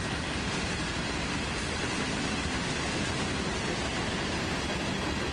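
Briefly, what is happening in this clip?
Freight cars of a long Florida East Coast Railway train rolling past at close range: a steady, loud rumble and clatter of steel wheels on the rails, with a thin high ringing running through it.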